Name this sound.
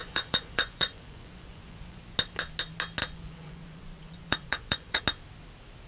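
glass jar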